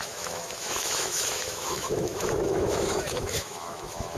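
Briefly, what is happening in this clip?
Wind buffeting the camera microphone.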